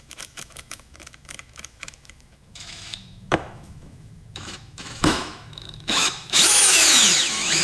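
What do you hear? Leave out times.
Hand screwdriver working the battery terminal screws of a motorcycle: light clicks, taps and scrapes of metal on metal and plastic.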